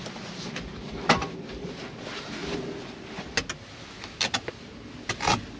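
A few sharp knocks and clicks over a low, steady background, the loudest about one and a half seconds in and a quick cluster of them later on.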